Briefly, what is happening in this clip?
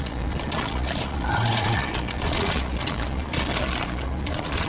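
Thick plastic fish shipping bag crinkling and crackling as hands stretch and tear it open.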